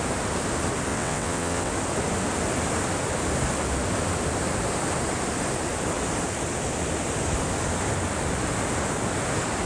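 A waterfall cascading down rock into its plunge pool, heard close up: a loud, steady rush of water with no break, loud enough to drown out talk.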